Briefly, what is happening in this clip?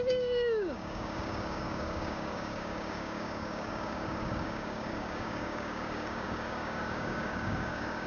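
A 150cc GY6 four-stroke single-cylinder scooter engine running steadily under way, mixed with road and wind noise.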